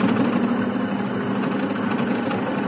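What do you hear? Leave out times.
Workshop machine running with a steady high-pitched squeal over a low hum.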